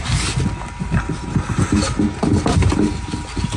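Pitbull puppies scampering about, their paws pattering in quick, irregular steps, with a few short puppy cries in the middle.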